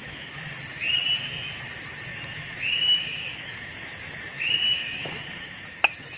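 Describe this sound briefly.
Forest ambience.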